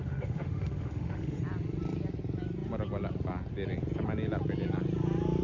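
Small motorcycle engine running close by, getting louder near the end, with the chatter of a crowd of voices over it.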